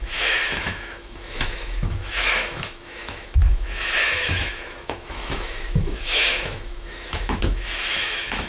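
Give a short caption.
A man breathing hard in repeated sharp exhalations while exercising, with several dull thuds of bare feet landing on a wooden floor.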